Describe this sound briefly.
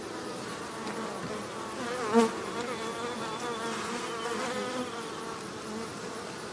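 Honey bees buzzing around an open hive box.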